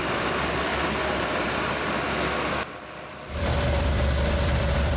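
Heavy machinery engines running steadily. After a short dip about two and a half seconds in, the diesel engines of a demolition crawler crane and excavator come in louder, with a low, even hum and no impacts.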